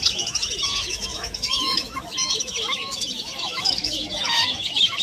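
Many caged small birds chirping and twittering at once: a continuous high chatter of overlapping calls.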